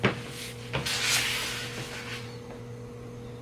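Sneakers handled on a tabletop: a sharp knock, then a second knock about half a second in followed by about a second of rustling as the shoes are picked up together. A low steady electrical hum runs underneath.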